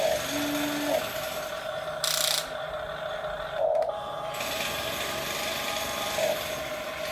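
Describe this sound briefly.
Huina remote-control toy excavator's small electric gear motors whining as the turret swings and the boom and bucket arm move, in several runs that start and stop.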